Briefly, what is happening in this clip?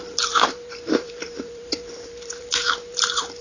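Close-up mouth sounds of a person biting and chewing hard pieces of dried black clay-pot paste: irregular crisp crunches and clicks, with a faint steady hum underneath.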